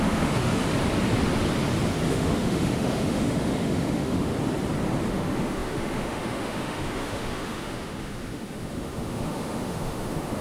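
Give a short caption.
Ocean surf breaking on a sandy beach: a continuous wash of waves that swells and ebbs.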